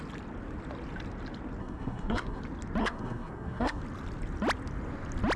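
Water lapping against a rocky shore under a steady hiss of wind. From about two seconds in, five short rising whistles sound at a regular pace, about one every 0.8 s.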